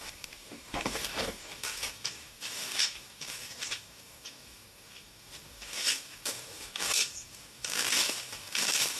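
Footsteps in sandals on dry leaves, twigs and grass, a step about every second, louder and more regular in the second half.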